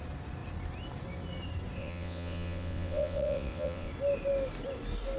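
Electric motor of a Traxxas TRX-4 Defender scale crawler whining in a run of short throttle blips, each rising and falling in pitch, as it inches between tree trunks. Birds chirp faintly in the first half.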